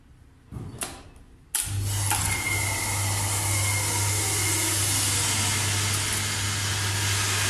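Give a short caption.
Relays click.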